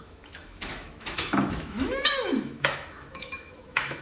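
Clinks and knocks of dishes and cutlery as food is handled at a table, about half a dozen sharp taps spread through it. In the middle comes a short sliding tone that rises and falls.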